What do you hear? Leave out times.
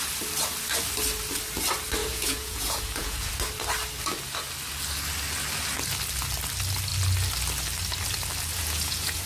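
Diced ham and garlic sizzling in oil in a pan, with a spatula scraping and clacking against the pan at irregular moments as the ham is stir-fried.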